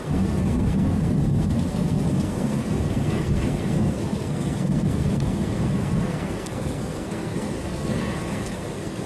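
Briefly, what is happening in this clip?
Heavy rain pouring steadily.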